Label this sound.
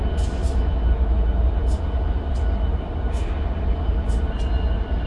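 diesel locomotive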